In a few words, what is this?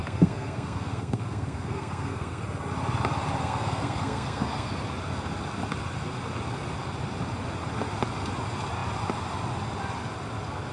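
ambient noise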